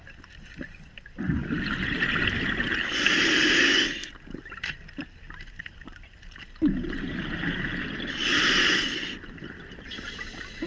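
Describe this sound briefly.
Scuba diver's regulator breathing underwater.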